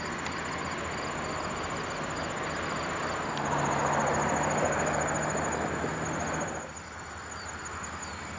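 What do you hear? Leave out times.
Steady, high-pitched insect chorus that runs on throughout, with a faint low diesel locomotive engine hum under it that comes and goes.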